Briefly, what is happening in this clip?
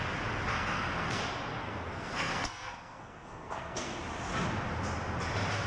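Ice hockey play close to the net: skate blades scraping and sticks clattering on the ice over a steady arena din.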